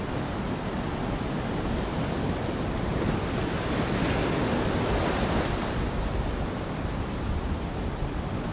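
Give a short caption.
Small ocean waves lapping and washing up the sand and between rocks at the water's edge.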